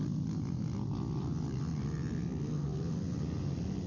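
Dirt-track racing motorcycles passing close by, several engines running hard at once with their notes overlapping.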